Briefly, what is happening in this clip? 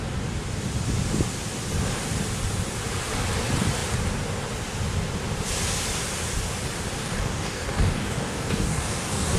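Steady rushing noise of surf and steam where a lava stream pours into the sea, with wind buffeting the microphone. The high hiss swells up and dies back several times over a low rumble.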